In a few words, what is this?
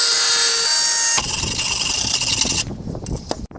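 power tool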